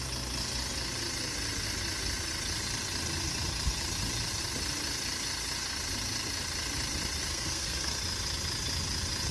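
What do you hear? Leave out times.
Mercedes-Benz Citaro O530 bus's OM457 inline-six diesel running at idle, kept running to build up low air pressure in the brake system.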